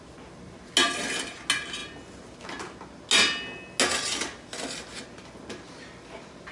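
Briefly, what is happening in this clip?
Metal spoon clinking and scraping against a metal serving tray and a plate as pieces of stockfish and dried fish are scooped up. There are several separate sharp clinks.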